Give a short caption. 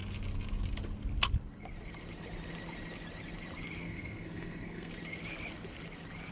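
A distant motorboat engine running steadily, a low even hum.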